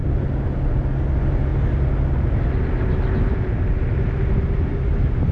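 A car driving along a city road, heard from inside the cabin: a steady rumble of engine and tyres on the road.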